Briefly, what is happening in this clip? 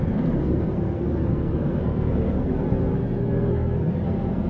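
Isuzu 2PG-LV290N3 city bus's four-cylinder turbodiesel running while the bus drives. The engine's pitch rises and falls several times as it gathers speed and eases off, with a few short knocks.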